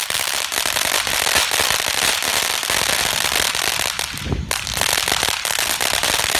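World Class Fireworks 'Flippin Awesome' fountain firework spraying and crackling, a dense, rapid popping of crackling stars. There is a brief lull just before halfway through.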